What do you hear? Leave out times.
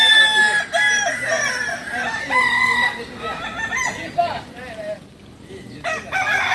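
Several Kukuak Balenggek roosters crowing over one another, their long crows broken into a run of stepped notes.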